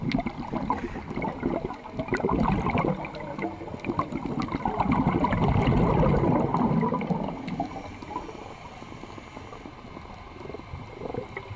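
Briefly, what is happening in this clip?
Underwater audio on a scuba dive.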